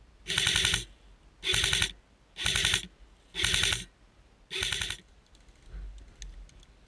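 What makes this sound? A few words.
airsoft gun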